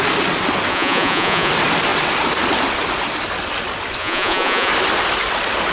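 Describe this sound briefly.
Rushing water, like a stream or surf, fading in and swelling and easing in slow waves.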